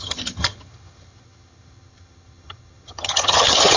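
Clear plastic bag crinkling as it is picked up and handled, building up loudly about three seconds in after a few soft rustles and a nearly quiet stretch.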